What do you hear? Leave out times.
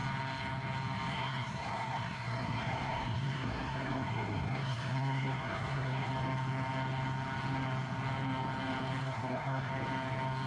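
Silage harvesting machinery running steadily: first a tractor working a trailed forage harvester.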